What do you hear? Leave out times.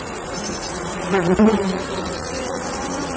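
Summer meadow insects: flies and bees buzzing.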